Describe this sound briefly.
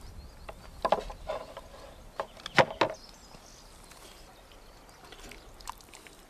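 Serving sounds: a few sharp knocks and clinks of utensils against dishes.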